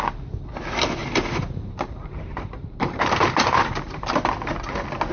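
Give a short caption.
Unboxing handling: a cardboard box and a moulded plastic packaging tray being handled, with irregular clicks, knocks and rattles.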